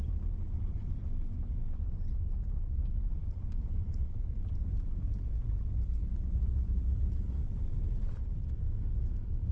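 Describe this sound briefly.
Car driving slowly along a road, heard from inside the car: a steady low rumble of engine and tyres.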